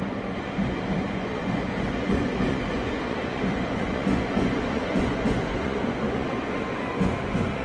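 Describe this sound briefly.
A 521 series electric train pulling into the platform and slowing.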